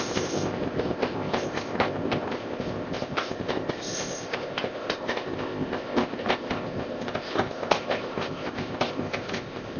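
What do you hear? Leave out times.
Train running behind Class 35 Hymek diesel-hydraulic D7076: rumble of wheels on the rails with a scatter of clicks.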